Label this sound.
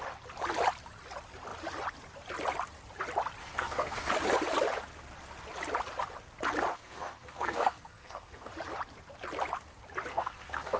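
water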